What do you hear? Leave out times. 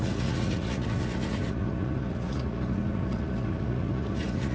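Toothbrush scrubbing a laptop circuit board wet with isopropyl alcohol: a continuous run of quick bristle strokes, over a steady low hum.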